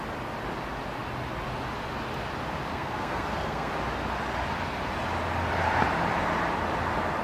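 Steady hum of road traffic, swelling a little about five and a half seconds in.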